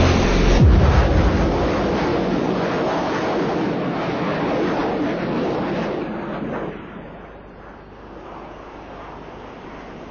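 Military jet aircraft flying past: a loud jet roar whose pitch drops about a second in as it goes by, then fading away over the next several seconds.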